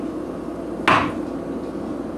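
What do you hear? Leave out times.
Chinese cleaver cutting down through tofu onto a wooden cutting board.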